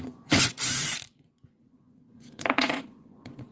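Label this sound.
power driver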